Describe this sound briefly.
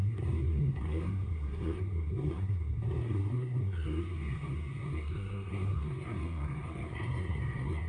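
Car engine idling in a drift-event staging lane: a steady low rumble with an even pulse.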